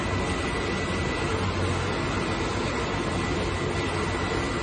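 Overhauled diesel fire-pump engine running steadily under a test run, driving a split-case centrifugal fire pump: a loud, even mechanical din with a constant low hum.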